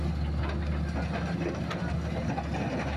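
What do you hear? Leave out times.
Heavy diesel engines running steadily as a Hitachi hydraulic excavator loads soil into idling dump trucks, with scattered knocks and clatter.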